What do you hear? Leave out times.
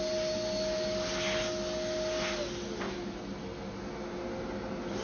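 Random orbital sander running on painted MDF, over the steady drone of a dust-extraction vacuum.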